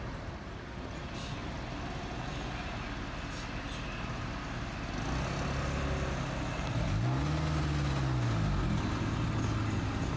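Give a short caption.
Street traffic: a steady low engine rumble.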